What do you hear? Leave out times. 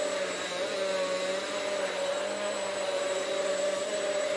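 Hoover Swivel XL Pet bagless upright vacuum running steadily on carpet, its brushroll driven by a newly fitted belt.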